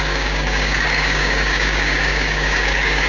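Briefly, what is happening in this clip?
Room tone: a steady low electrical hum with faint hiss from the sound system, with no other event.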